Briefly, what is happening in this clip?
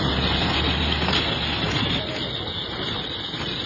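Steady mechanical rumble of a roller ice cream machine's motor-driven rotating drum.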